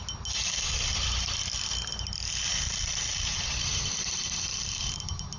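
Shimano Stradic 2500 spinning reel being cranked steadily to retrieve a lure, a faint mechanical whirring and ticking from its gears, over a low steady rumble.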